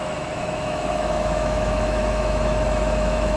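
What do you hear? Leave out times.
Chinese CNC lathe's spindle running with a steady whine.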